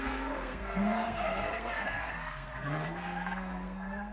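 Car engine revving up and down while its tyres squeal, the sound of a car sliding through a drift or burnout.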